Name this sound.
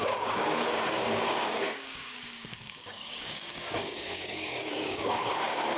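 power tool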